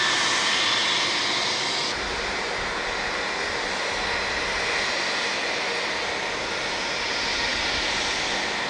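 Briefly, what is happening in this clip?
Airbus A319 jet engines running with a steady whine over a noisy rush, a few steady high tones on top.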